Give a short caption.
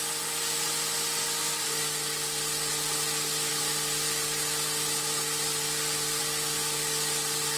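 A 3536 brushless outrunner motor spinning an 8x6 three-blade propeller runs at high throttle with a loud whine and propeller rush, along with a thin steady high-pitched whine. Its pitch drops in several steps as the throttle is stepped down.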